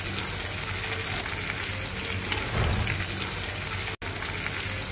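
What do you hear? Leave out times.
Whole leg of mutton frying in hot oil in a pan.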